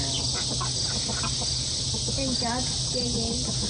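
Crickets chirping steadily in a high, even chorus, with a few short, faint chicken calls about halfway through.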